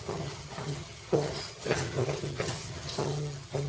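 Acoustic piano playing spaced chords in a bossa nova accompaniment, about six struck chords, each ringing and fading before the next.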